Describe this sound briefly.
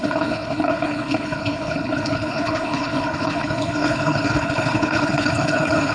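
Drip coffee maker brewing: a steady droning tone with irregular pops and sputters as the heated water boils up through the machine.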